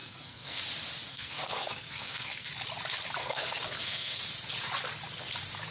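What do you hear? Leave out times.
Someone wading through a flooded rice paddy, pushing through tall rice plants.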